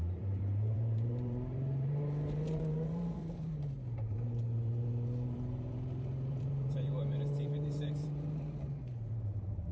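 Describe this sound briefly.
Car engine heard from inside the cabin, its pitch falling as the car slows.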